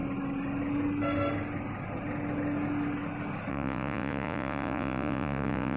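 Heavy loaded lorry's diesel engine running with a steady low hum as the truck drives past close by. A short vehicle horn toot sounds about half a second in.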